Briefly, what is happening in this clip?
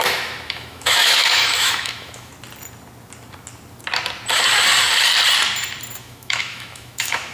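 Cordless impact driver with a 17 mm socket run in four short bursts, backing out the phase-lead bolts on an electric motor's phase block, with a few small metallic clicks between the bursts.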